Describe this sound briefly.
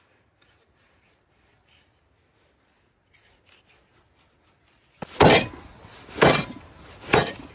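Meat cleaver chopping beef ribs on a wooden cutting board.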